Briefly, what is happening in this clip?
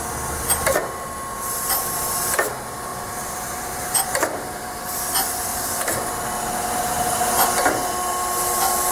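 Acer AGS-1020AHD surface grinder running under power.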